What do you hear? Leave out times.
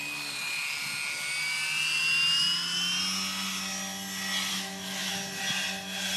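Gaui X4 V2 electric RC helicopter spooling up.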